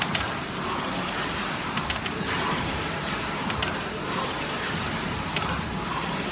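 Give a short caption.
Concept2 air rowing machine in use.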